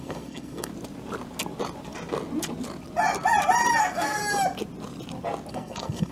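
A rooster crows once, about two and a half seconds in, for about a second and a half, rising and falling in pitch. Small clicks of close-up chewing and crunching of raw vegetables run around it.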